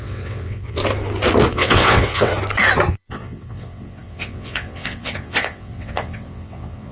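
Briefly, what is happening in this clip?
Rabbits rummaging in a cardboard box of packaged treats and toys.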